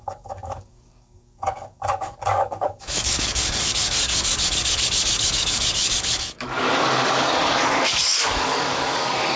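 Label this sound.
sanding beam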